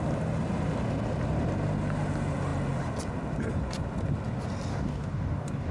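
Road traffic: a vehicle engine running with a steady low hum that fades out about halfway through, over a constant outdoor traffic hiss, with a few light clicks near the end.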